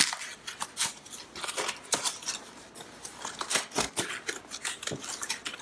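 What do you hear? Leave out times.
Cardboard packaging being handled and opened: irregular scrapes, rubs and knocks of cardboard sliding on cardboard.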